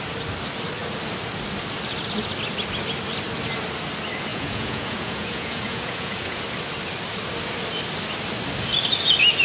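Meadow ambience: insects buzzing steadily, with a few short bird chirps, the loudest cluster near the end.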